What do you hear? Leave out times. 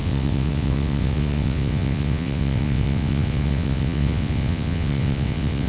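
Steady low rumble and hum of a Metra commuter train, heard inside a Nippon Sharyo bi-level coach.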